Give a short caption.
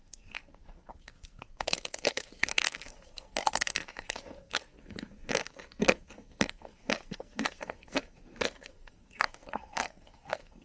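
Biting and chewing a pink chocolate-coated ice cream bar, close to the microphone: the hard chocolate shell cracks and crunches in many quick, sharp crackles.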